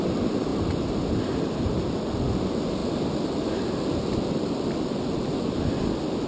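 Steady rush of wind buffeting the microphone, mixed with the wash of surf breaking on the beach.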